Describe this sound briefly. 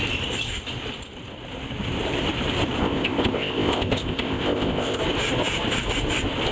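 Steam locomotive under way, heard from inside its cab: a loud, steady rush of running noise with many sharp knocks and clanks.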